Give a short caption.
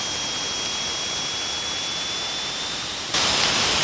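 Cassini's Radio and Plasma Wave Science recording of its ring-plane crossing in the gap between Saturn and the D-ring, converted to audio: a steady hiss with a faint tone slowly rising in pitch.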